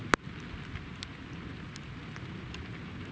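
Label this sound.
thunderstorm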